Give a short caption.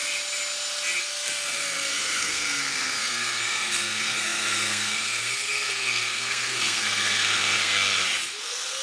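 Corded angle grinder spinning up and cutting through a seized steel nut on a vacuum cleaner motor shaft, its whine dropping in pitch under load over a harsh grinding hiss.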